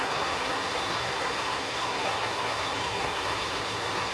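Kawasaki ZZR400's inline-four engine idling steadily on its centre stand, running evenly with no revving.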